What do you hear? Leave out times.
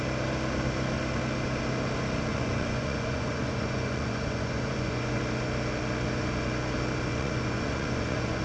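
2007 BMW F650 GS's single-cylinder engine running at a steady, unchanging pitch and level while the motorcycle cruises.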